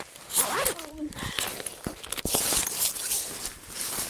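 Backpack zipper pulled open, a dense rasp about two and a half seconds in, among clicks and rustling from handling the bag's fabric.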